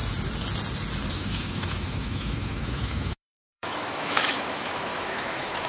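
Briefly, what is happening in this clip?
Insects droning with a steady high-pitched buzz over an even rushing noise.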